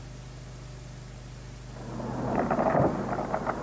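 Low tape hiss and steady mains hum from a VHS recording for about two seconds, then a rumbling noise that swells up with a few clicks.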